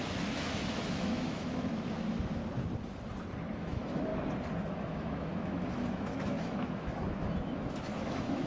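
Loud, steady rumble of a boat under way: its motor drones beneath wind buffeting the microphone and water rushing past the hull, and the hiss eases a little about two and a half seconds in.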